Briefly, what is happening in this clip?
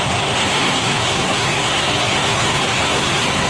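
Stream water rushing and splashing over rocks in a small cascade: a steady, unbroken rush.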